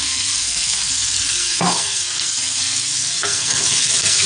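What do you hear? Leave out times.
Sliced onions and mushrooms sizzling in olive oil in a stainless steel pot, the sizzle slowly growing louder.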